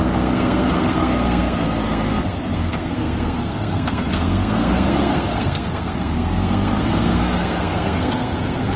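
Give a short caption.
JCB 3DX backhoe loader's diesel engine running under load, its pitch rising and falling repeatedly as the machine works its front bucket into a heap of earth and rubble. A few short sharp knocks sound over it.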